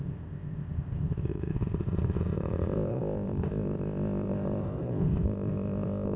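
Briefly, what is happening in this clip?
Yamaha XSR700's 689 cc parallel-twin engine through a Shark SRC 4 aftermarket exhaust, under way and accelerating through the gears: the pitch climbs and drops back at each upshift, several times.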